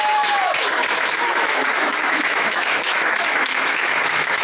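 A group of people, the workshop's children among them, applauding: dense, steady clapping with no let-up.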